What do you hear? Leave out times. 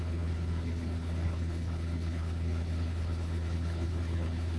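Van's RV-7 light aircraft's piston engine and propeller running steadily in flight: a constant low drone with a faint hiss over it.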